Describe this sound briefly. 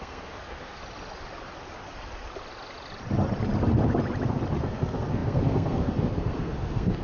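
Steady rainfall.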